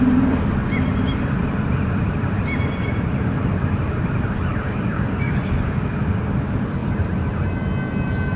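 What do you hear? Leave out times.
Steady low urban background rumble.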